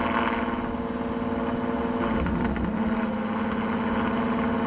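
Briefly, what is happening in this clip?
Ferrari FF's 6.3-litre V12 heard at the tailpipes through a Tubi Style valved exhaust while driving. It holds a steady note.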